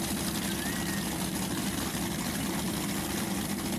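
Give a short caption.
Baja 34 offshore race boat's engines idling in gear at low speed, a steady deep rumble that holds even throughout.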